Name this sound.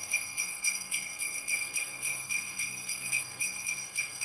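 sleigh bells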